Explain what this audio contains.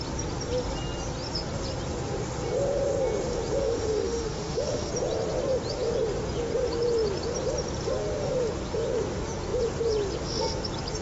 Soundscapes > Nature
la vilaine summer meadow pm2
Large Meadow in a sunny summer afternoon in a swarmy field, near the river "La vilaine". Insects as flies and orthoptera, birds are (according to Merlin): wood pigeon, turkish turtle, goldfinch, zitting cisticola, ...), a small shepp's bell, and other discreet presences (bike, faraway voices, buzzard,...). Rich and lively ambiance.